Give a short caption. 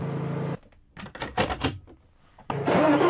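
Light clicks and knocks at a regular pace over a low hum.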